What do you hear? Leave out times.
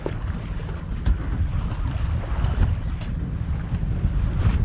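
Steady wind rumble on the microphone, with water washing against the hull of a boat at anchor on open sea, and a few faint clicks.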